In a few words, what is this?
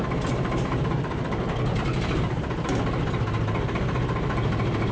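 tractor engine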